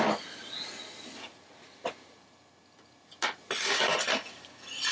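Sword being swung and handled: a sharp knock with a brief ringing scrape at the start, a lone click about two seconds in, then a cluster of rattling clicks and scrapes of metal and wood near the end.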